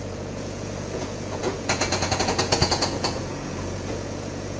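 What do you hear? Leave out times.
JCB backhoe loader's hydraulic breaker hammering concrete in rapid bursts: four runs of fast blows.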